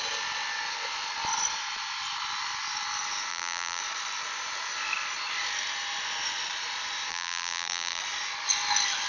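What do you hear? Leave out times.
Shopsmith Mark V running a high-speed steel Magna Dado wobble dado blade.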